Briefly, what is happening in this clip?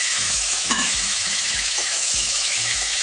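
Whole turmeric-coated fish frying in hot oil in an aluminium kadai, a steady sizzle, with a metal spatula moving in the pan.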